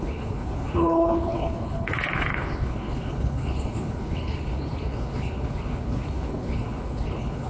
morning winter ambience in the sucholewski forest. lots of bird activity. one particular bird making its rattling call in more or less regular intervals. gentle hight pass filter applied to remove overwhelming boomy noise of the heavy traffic around the forest (sony d50)
Poznań, Poland